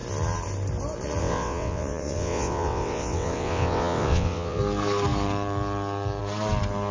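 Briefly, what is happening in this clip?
Single-cylinder two-stroke 50 cc gasoline engine of a large RC aerobatic plane in flight, its pitch swooping up and down with throttle and manoeuvres.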